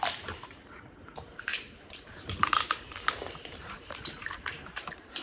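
Cooked shellfish shells being cracked and peeled by hand, with chewing: irregular sharp crackles and snaps, a quick cluster of them a little under three seconds in.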